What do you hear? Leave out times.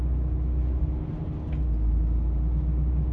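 Scania N94UD double-decker bus engine running under way with a deep rumble and a steady whine.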